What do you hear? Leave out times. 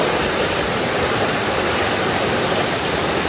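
River water rushing steadily as it flows rough and winding past a reed bed.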